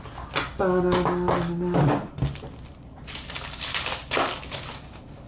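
Foil-wrapped hockey card packs being handled and set down with light clicks and crinkles, then a pack wrapper torn open with a crinkling rip about three and a half seconds in. A short steady hum sounds in the middle.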